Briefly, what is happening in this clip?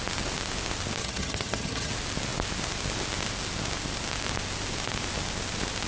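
Steady hiss of an old film soundtrack, broken by irregular sharp clicks and crackles scattered through it.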